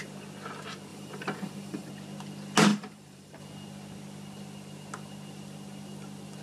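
One sharp plastic clack about two and a half seconds in, as the feeding flap on the aquarium's plastic hood is shut, after a few faint clicks. A faint low hum runs underneath.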